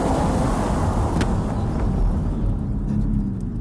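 Convertible car driving at speed, its engine running under a wash of wind and road noise that gradually fades, with a single sharp click about one and a half seconds in.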